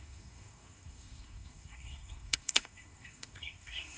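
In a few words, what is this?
pruning shears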